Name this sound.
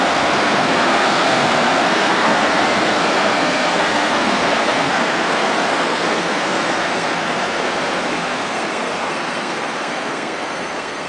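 river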